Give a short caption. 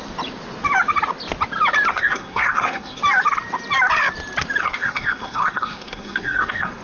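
Farmyard poultry calling over and over in short, rapid bursts, with a few brief lulls.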